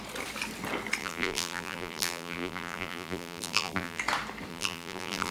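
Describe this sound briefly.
Chewing and biting from two people eating seafood-boil shrimp, with scattered wet mouth clicks and smacks close to the microphone.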